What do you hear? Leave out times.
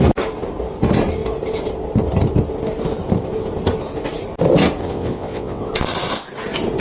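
Angle grinder running against welded steel sprockets and chain, its whine wavering as it bears on the metal, in two spells.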